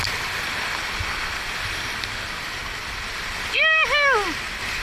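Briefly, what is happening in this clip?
Rushing roar of flood-swollen whitewater rapids around a kayak, with a few sharp paddle splashes and knocks against the hull.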